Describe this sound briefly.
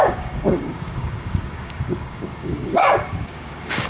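Puppy barking.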